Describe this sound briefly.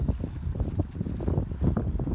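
Strong wind buffeting the microphone: a loud, uneven, gusting rumble.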